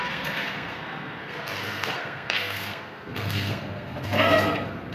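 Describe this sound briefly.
Electric arc welding on a steel gate frame: the arc crackles and hisses in uneven spurts, with a few louder surges and a low hum that comes and goes.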